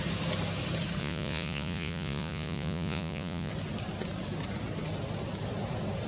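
Steady low rumble with a few faint scattered ticks over it.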